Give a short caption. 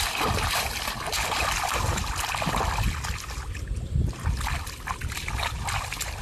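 Shallow muddy water sloshing and splashing irregularly as hands grope through it and legs wade, feeling for fish in a drained rice paddy. There are a few quieter pauses.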